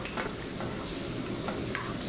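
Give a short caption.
Mutton karahi sizzling and frying in a wok-shaped karahi pan over a high gas flame, with a metal spatula scraping and clacking against the pan again and again as it is stirred.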